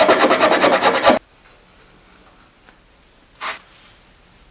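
A small hand tool rasping out a dowel hole in a walnut tenon to elongate it, in fast, even strokes for about a second and a half. Then near silence with a faint, high, pulsing tone, and a single soft tick near the end.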